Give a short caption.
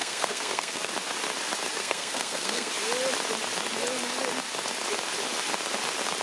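Steady rain falling, an even hiss of drops on leaves and rock.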